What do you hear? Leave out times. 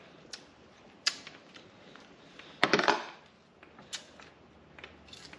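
Scattered small clicks and crackles of a boiled duck egg's shell being picked and peeled by hand, mixed with eating sounds.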